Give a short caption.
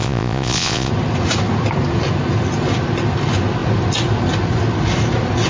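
Eating sounds of a person eating rice and beef stir-fry by hand: chewing with scattered wet mouth clicks and lip smacks, fingers working the rice, over a steady low hum.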